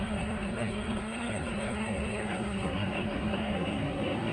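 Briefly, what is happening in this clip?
Steady outdoor background: a constant low hum under an even noisy haze, with faint chirps repeating in short trains over it.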